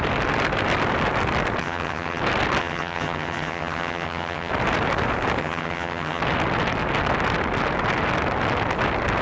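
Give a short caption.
Steady rushing noise of wind and surf, even in level throughout, with no firework bursts standing out.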